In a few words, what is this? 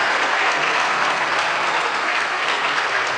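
audience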